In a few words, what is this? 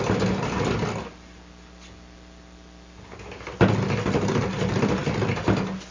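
stick blender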